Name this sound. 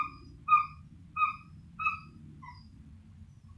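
animal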